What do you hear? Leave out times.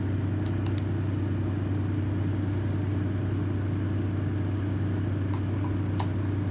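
A steady low hum, with a few scattered light clicks and taps from a plastic cordless-tool battery pack being handled as its housing is opened.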